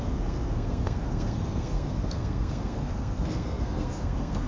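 Small birds chirping here and there over a steady low rumble.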